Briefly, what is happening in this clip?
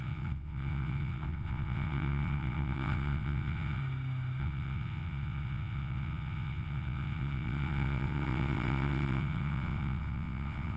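Onboard sound of a Legend race car's Yamaha four-cylinder motorcycle engine running hard at racing revs, heard with wind and road noise on the car-mounted camera.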